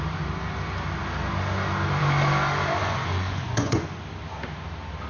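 Two sharp plastic clicks close together about four seconds in as the kettle's plastic power base is taken apart by hand, over a low background rumble that swells midway.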